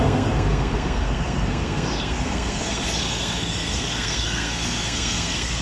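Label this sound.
ambience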